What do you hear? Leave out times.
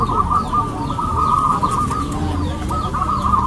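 Many caged zebra doves cooing at once, their rapid trilled coos overlapping without a break, over a low background rumble.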